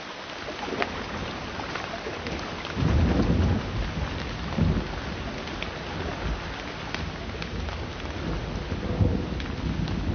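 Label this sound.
thunderstorm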